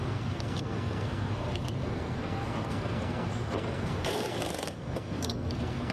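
Steady hum and clatter of factory machinery on a rifle assembly floor, with scattered sharp clicks of tools and parts and a short hiss about four seconds in.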